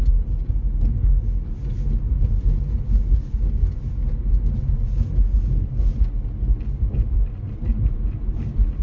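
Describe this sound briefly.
Steady low rumble of a car driving, tyre and engine noise heard from inside the cabin.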